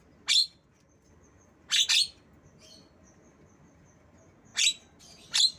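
Javan myna giving short, shrill calls in imitation of a lovebird: five sharp chirps at uneven intervals, two of them in quick succession about two seconds in.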